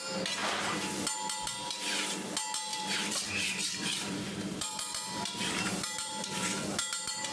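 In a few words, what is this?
spatula on griddle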